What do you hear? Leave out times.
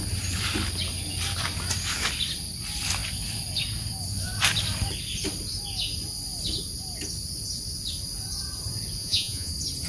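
Rural outdoor ambience: scattered bird chirps and calls over a constant low rumble and a steady high-pitched hum.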